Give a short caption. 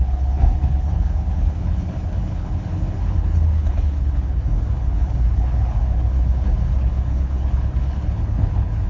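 Cab of a 1987 Isuzu Pup pickup on the move: a steady low engine and road rumble, with the engine note rising and falling several times as the truck accelerates and shifts.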